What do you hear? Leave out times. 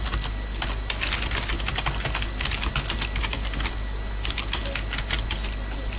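Computer keyboard typing: quick runs of keystrokes.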